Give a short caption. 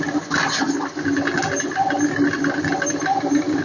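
QU-BD Revolution XL 3D printer running at high speed (300 mm/s): its stepper motors drive the print head back and forth on rods and toothed belts, giving a continuous mechanical whine with a rattle and many short clicks.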